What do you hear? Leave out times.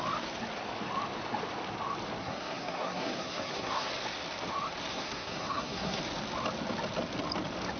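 Heavy rain falling on a vehicle, heard from inside the cabin.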